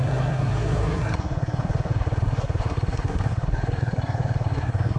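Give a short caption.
Yamaha FZ25's single-cylinder engine running as the motorcycle rides along, its note changing a few times as the speed or gear changes, with a steady rush of tyre and road noise.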